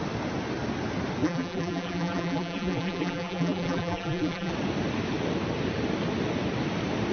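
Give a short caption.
Steady rush of white water from a waterfall cascading over rocks.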